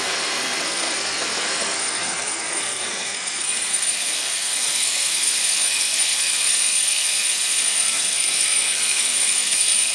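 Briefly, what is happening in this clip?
Aircraft jet turbine running steadily.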